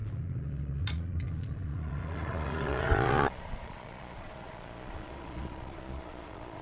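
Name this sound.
diesel engine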